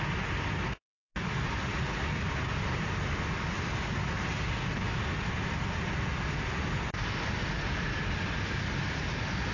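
Steady, even rushing noise, cut to silence for a moment about half a second in.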